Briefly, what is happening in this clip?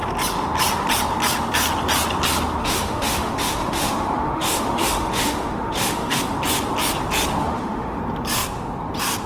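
Stiff brush scrubbing a tyre sidewall lathered with foaming tyre cleaner.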